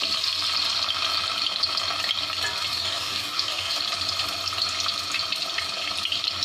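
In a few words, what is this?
frying chicken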